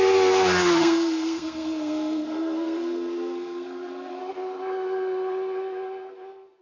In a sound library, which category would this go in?
Sound effects > Vehicles